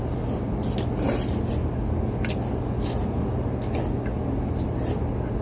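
Close-up eating sounds: an irregular scatter of small clicks, smacks and crinkles from mouth and utensils, over a steady low hum.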